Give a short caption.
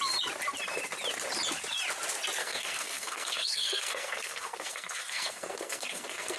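A flock of kienyeji chickens and domestic pigeons: wings flapping and pigeons cooing.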